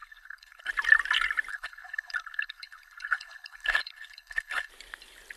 Hydrophone under the bridge on Sartai lake